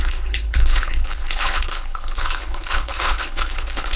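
Foil wrapper of a Topps 2019 Series 1 baseball card pack being torn open and crinkled by hand, crackling throughout and loudest about a second in.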